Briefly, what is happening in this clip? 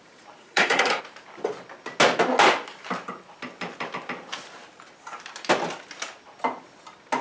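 Scattered clicks and knocks of jars, lids and the grinder cup being handled and filled.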